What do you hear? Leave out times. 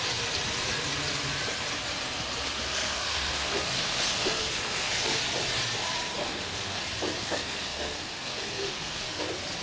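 Chopped onions, green chillies and curry leaves sizzling steadily in hot oil in a stainless steel kadai as they brown. A wooden spatula stirs them.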